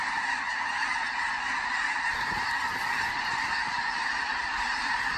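A huge flock of snow geese calling overhead: a dense, steady din of countless overlapping calls with no single bird standing out.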